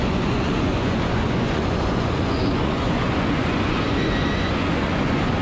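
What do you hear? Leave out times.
Ultralight aircraft engine and propeller running steadily in flight, mixed with wind rushing over the wing-mounted camera.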